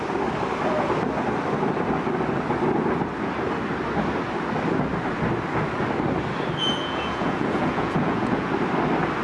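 Distant fireworks barrage: many overlapping bursts blending into a continuous rumble.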